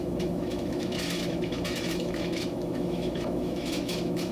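Small kitchen knife scraping and picking at raw pork spare ribs on aluminium foil, trying to lift the membrane off the bone side, with the foil rustling now and then. A steady low hum runs underneath.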